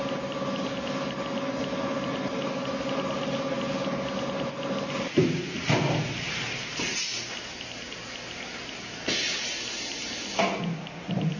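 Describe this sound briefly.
Factory machinery running with a steady hum.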